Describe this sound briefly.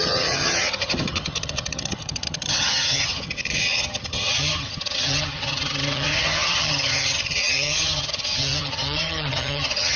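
Small motorcycle engine revving up and falling back over and over as the throttle is worked, with several loud bursts of rushing noise.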